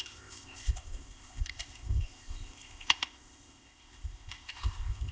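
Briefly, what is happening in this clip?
Wet mud squelching and dripping, with scattered small clicks and knocks, as thin wooden sticks are pushed into a muddy puddle and handled to set a bird trap.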